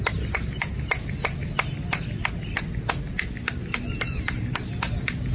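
One person clapping hands with the palms spread wide for a loud clap. It is a steady run of single sharp claps, about three a second, that stops near the end: clapping to call egrets.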